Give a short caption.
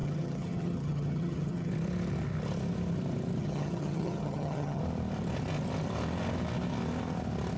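Off-road vehicle engines running steadily.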